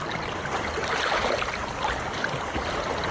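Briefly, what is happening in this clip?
Shallow seawater sloshing and lapping close by, with small irregular splashes as a man wades.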